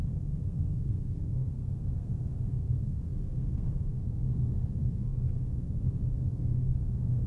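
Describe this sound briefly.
A car driving along steadily: a low, even rumble of engine and road noise.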